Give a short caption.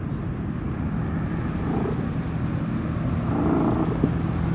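A cat purring with a steady low hum as it is stroked.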